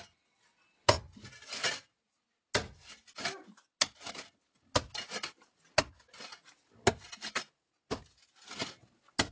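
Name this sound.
digging tool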